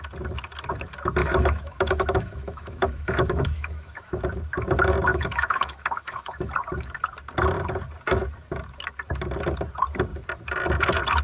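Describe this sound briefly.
Water slapping and gurgling against the hull of a small sailing dinghy moving slowly, in irregular choppy splashes and knocks.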